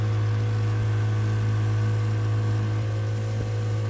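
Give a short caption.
Outboard motor running steadily at speed, pushing a small boat along: a loud, even low hum with the rush of the wake over it.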